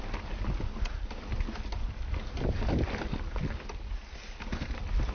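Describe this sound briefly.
Mountain bike riding fast down rocky, rooty dirt singletrack: tyres rolling and crunching over dirt, leaves and rocks, and the bike clattering and rattling over each bump.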